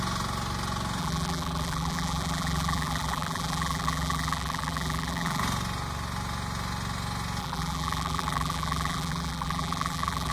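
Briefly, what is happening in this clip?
RDT 10A mini excavator's small engine running steadily under the operator's control, its note shifting a few times as the boom, bucket and blade are worked and the machine turns.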